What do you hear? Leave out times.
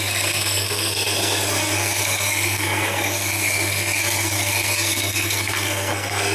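Tormek wet sharpening stone turning in its water bath with a bowl gouge held against it in a jig: a steady low motor hum under a soft, even grinding hiss as the gouge is rolled across the stone. The water-cooled stone grinds without a huge amount of noise.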